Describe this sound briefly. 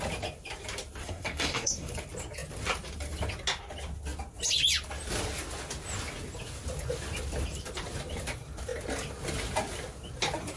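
Small aviary songbirds (finches and canaries) fluttering their wings as they fly about and land, with short high chirps and call notes now and then.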